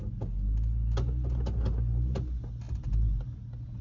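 Off-road Jeep's engine running under load as it crawls over rough ground, with a string of sharp knocks and clunks. The low engine sound grows heavier about half a second in and eases off shortly before the end.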